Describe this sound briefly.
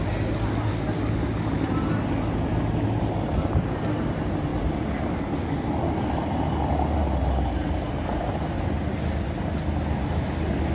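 Street traffic: car engines running as cars drive slowly past on a cobbled street, a low steady hum under the noise of tyres and the street.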